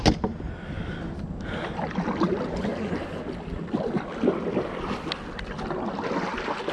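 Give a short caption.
Kayak paddle strokes, the blades splashing and water running off them.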